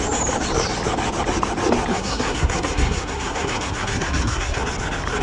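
Maroon Scotch-Brite abrasive pad rubbed back and forth by hand over a painted inner fender well, scuffing the old finish so new paint will bite.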